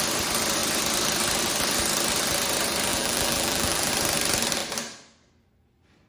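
Hans 86110 3/4-inch drive twin-hammer air impact wrench hammering steadily against a torque tester, stopping about five seconds in. This is a timed torque test: the wrench is held on the tester as torque builds.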